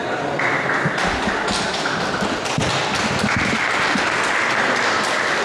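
Light, scattered applause from an audience in a large hall, fairly faint, with a couple of soft low thumps about two and a half seconds in.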